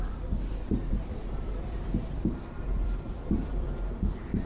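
Marker pen writing on a board: a string of short, irregular taps and strokes as letters and bond lines are drawn, over a steady low hum.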